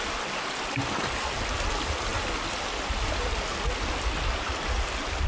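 Outdoor ambience of a volcanic valley: a steady rushing hiss, with gusts of wind buffeting the microphone that grow stronger near the end, and a couple of faint clicks about a second in.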